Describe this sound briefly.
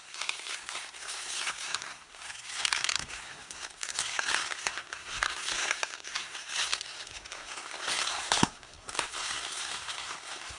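Crinkled plastic packaging crinkling and rustling in irregular waves as it is handled by hand.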